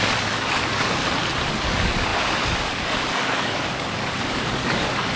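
Ocean surf washing and breaking against shoreline rocks, with wind buffeting the microphone, as a steady rushing noise.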